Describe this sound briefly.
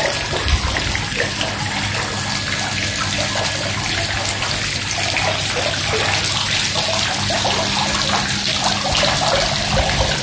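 Water trickling steadily from a spout into a courtyard pool.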